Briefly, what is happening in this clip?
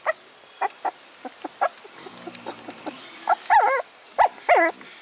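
Puppies whining and yelping in many short, high cries while they play-bite each other.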